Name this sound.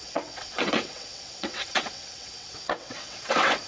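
knocking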